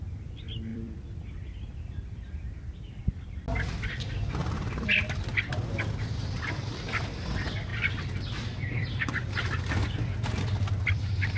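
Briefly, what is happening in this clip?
A flock of caged red-whiskered bulbuls flapping and fluttering their wings as they fly between perches.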